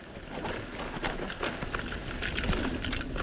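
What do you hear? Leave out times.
Mountain bike riding a wet, muddy trail: the bike rattles with many quick clicks and knocks over a low, uneven rumble.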